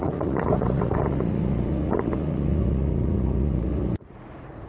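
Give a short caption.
A steady low motor hum with close knocks and rustles from the camera being handled.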